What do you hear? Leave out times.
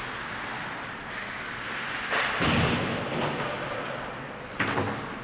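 Ice hockey play on the rink: a steady hiss of skates on the ice.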